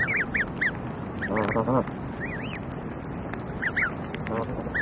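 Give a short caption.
Canada goose goslings peeping: many short, high chirps that rise and fall, coming in quick clusters. Three lower, longer calls from the geese sound in between.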